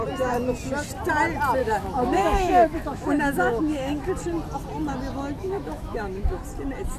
rurberg, lake promenade, seasonal public ministry celebration
at the seasonal public ministry celebration. a local brass orchestra performing and conversation of people
soundmap nrw - social ambiences and topographic field recordings
Simmerath, Germany, 28 June